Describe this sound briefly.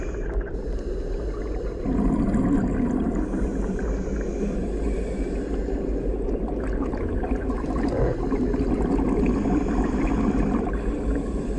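Muffled underwater sound picked up by a submerged camera.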